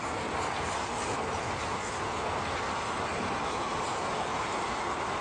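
Coaches of a passenger train rolling past: a steady rumble and rattle of steel wheels on the rails, with clicks running through it.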